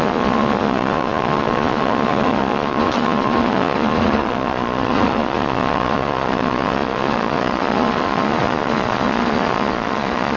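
N700A Shinkansen train pulling out along the platform, a steady rush of running noise with a faint steady electric hum underneath.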